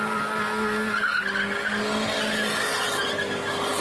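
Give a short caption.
Car engine held at high revs while the rear tyres spin and squeal in a smoky burnout.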